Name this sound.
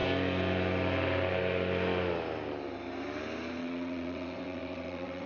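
paramotor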